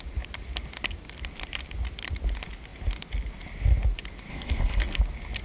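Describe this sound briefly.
Recumbent trike being ridden through fresh snow: the tyres rolling through the snow, with irregular low thumps and scattered small clicks from the ride on the microphone.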